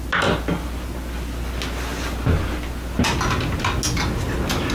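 Clatter from handling plumbing parts: a sharp click about a third of a second in, then scattered small clicks and rattles that gather from about three seconds on.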